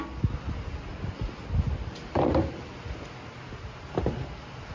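Knocks and a clatter of hard parts being handled during a rear-door table install: a sharp knock at the start, a louder clatter about two and a half seconds in, and a smaller knock near the end.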